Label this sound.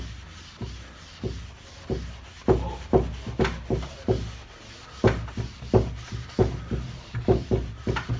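hand buffing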